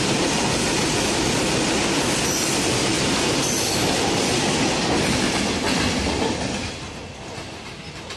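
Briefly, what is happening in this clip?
Coal-loaded BOXNHL open wagons of a freight train rolling past close by: a loud, steady rumble and rattle of wheels on rails.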